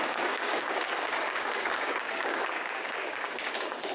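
Audience applauding, many hands clapping together, dying away in the last second.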